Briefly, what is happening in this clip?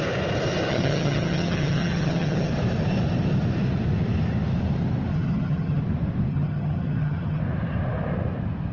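Boeing 737-300's two CFM56-3 turbofan engines at takeoff power during the takeoff roll.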